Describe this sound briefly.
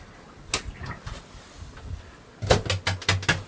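Scattered sharp clicks and light knocks.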